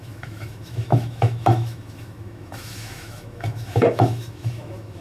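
Wooden rolling pin working a ball of paratha dough on a wooden board: the pin rolls with a low rumble and knocks against the board in short clusters, about a second in, around four seconds in and again near the end.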